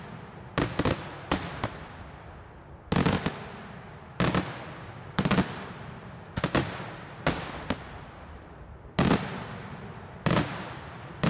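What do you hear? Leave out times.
Daylight fireworks: aerial shells bursting one after another in an uneven barrage.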